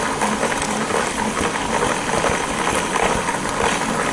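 Rebuilt scooter gearbox turning as the rear wheel is spun, with a steady rustle and scattered light clicks. The gearbox, damaged by water in its gears and bearings, has been repaired and refilled with oil; the mechanic calls the complaint fixed.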